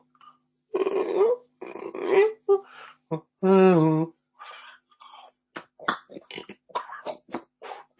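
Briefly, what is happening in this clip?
A man's wordless vocal improvisation, unaccompanied.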